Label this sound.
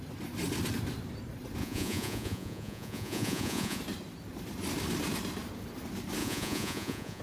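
freight train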